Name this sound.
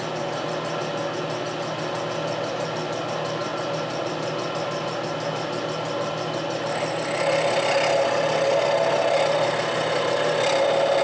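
drill press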